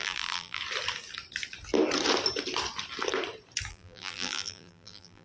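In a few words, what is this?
packaging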